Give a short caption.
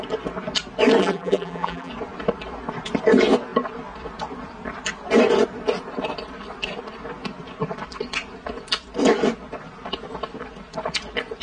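Close-miked eating sounds from purple rice milk-tea soup.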